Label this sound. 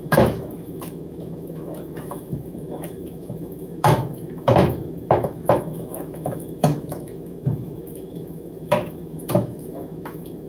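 wooden spoon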